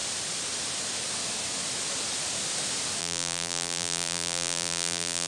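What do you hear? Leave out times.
Steady rushing of a waterfall, growing slightly louder.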